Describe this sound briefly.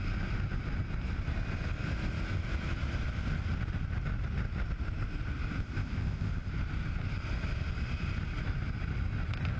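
A KTM V-twin adventure motorcycle's engine running at road speed.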